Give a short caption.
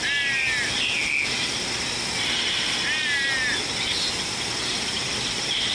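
Wild birds calling.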